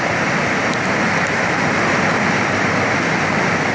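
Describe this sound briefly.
Steady, even rush of fast-flowing floodwater from a river in spate.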